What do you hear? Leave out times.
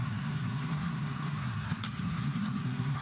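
Vehicle engines running on the road.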